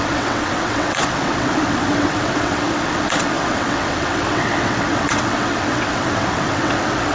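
Three sharp single clicks about two seconds apart, over a faint steady hum.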